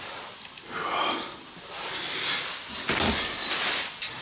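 Movement and handling noises: soft breathy rustles, a single thump about three seconds in, and a small click about a second later.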